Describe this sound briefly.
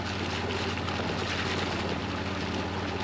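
Yamaha Ténéré 700's parallel-twin engine running steadily at low speed, with tyres rolling over loose gravel and a few short knocks from stones and bumps.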